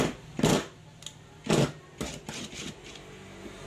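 Repaired brushless cordless impact driver driving a screw into a wood block in short bursts, about half a dozen quick trigger pulls each lasting a fraction of a second; the tool is working again.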